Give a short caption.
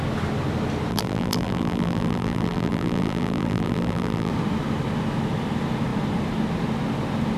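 Steady low hum with hiss from running lab equipment, with a few faint ticks.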